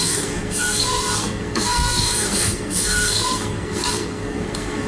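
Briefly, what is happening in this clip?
HP DesignJet 510 inkjet plotter printing: the print-head carriage shuttles back and forth across the paper in a steady rhythm of short whirring passes.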